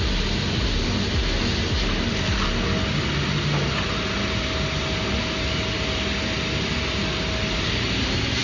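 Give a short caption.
Dust-extraction vacuum running steadily, an even hiss, as the car's bodywork is sanded.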